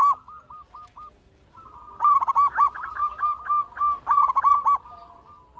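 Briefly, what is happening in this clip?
Local zebra dove (perkutut) singing.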